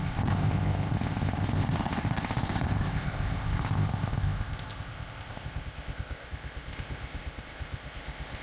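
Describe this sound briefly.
Motorcycle engine under way off-road.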